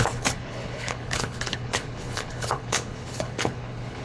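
A deck of oracle cards being shuffled by hand: a string of irregularly spaced crisp snaps and clicks of card against card.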